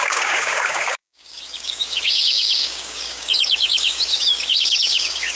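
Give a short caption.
A thin stream of water pouring and splashing onto a large elephant-ear leaf; after a sudden cut, a bird sings in several quick trilled bursts of rapid high notes.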